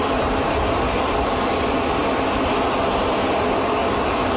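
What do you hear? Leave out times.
Aircraft jet turbine running steadily: a constant loud roar with a steady whine over it.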